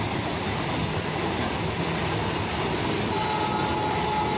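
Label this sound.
train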